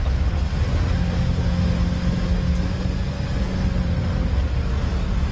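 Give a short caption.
Motor vehicle driving on an unpaved forest road: a loud, steady engine drone with rumbling road noise.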